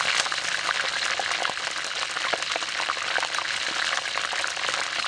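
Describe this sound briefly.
Whole frogs deep-frying in hot oil in an iron wok: a steady, dense sizzle of bubbling and crackling oil that never lets up.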